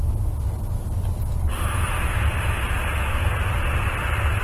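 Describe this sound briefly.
A steady low hum.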